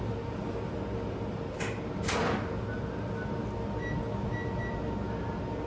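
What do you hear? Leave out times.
Steady low hum.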